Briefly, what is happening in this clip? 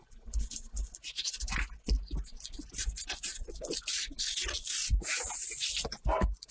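Knife blade scraping along salmon skin against a cutting board as a fillet is skinned: irregular rubbing and scraping strokes with occasional dull knocks.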